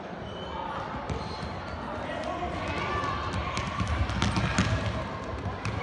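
Reverberant sports hall during a youth indoor football game: children's and spectators' voices calling out, with sharp thuds of the ball being kicked and hitting the hall floor. The din grows louder about four seconds in, as play runs toward goal.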